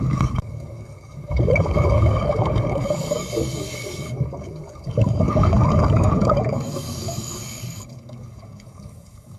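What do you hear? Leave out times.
Scuba diver breathing through a regulator underwater.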